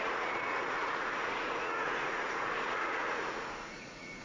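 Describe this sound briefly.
Steady outdoor hiss of distant town noise.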